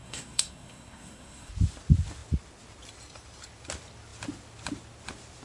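Handling noise from a metal wallet belt buckle with a card in it being shaken hard to knock the card loose: scattered light clicks, with a few dull thumps about one and a half seconds in.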